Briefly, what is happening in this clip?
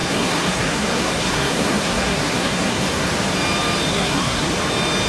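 Multi-spindle CNC mortise-and-tenon machine running, its spindle cutters spinning with a loud, steady rushing noise and a few faint, brief whining tones.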